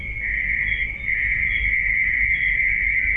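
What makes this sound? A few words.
cricket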